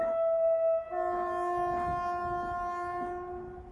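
Horn of the approaching SM31 diesel locomotive: a short blast, then after a brief break a longer blast of about three seconds with a deeper note joining it.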